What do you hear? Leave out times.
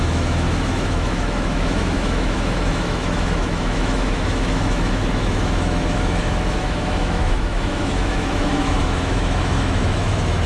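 Lorry's diesel engine running steadily under load, heard from inside the cab as the truck climbs a hill road.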